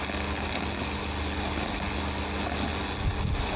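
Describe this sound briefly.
Steady electrical hum with a hiss and scattered crackles as high-voltage current from a microwave oven transformer burns a Lichtenberg figure into wet, flaming plywood.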